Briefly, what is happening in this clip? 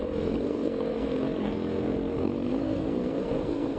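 Dirt bike engine running continuously while climbing a rough trail, its pitch rising and falling as the throttle is worked on and off.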